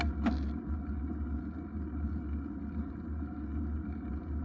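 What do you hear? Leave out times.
Riding noise picked up by a camera mounted on a moving bicycle: a steady low rumble of tyres on tarmac and air rushing past. A few sharp knocks come from bumps in the path.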